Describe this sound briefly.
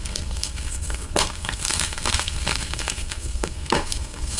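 Gym chalk blocks (Chalkness Monster and MagKing) being crumbled by hand in water with charcoal powder: wet crunching and crackling as the pieces break apart and are squeezed, with frequent sharp snaps.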